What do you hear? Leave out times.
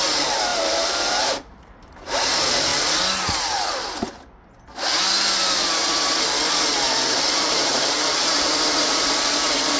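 Greenworks 82CS34 82V cordless electric chainsaw cutting through a thick red oak log, its motor pitch wavering under load.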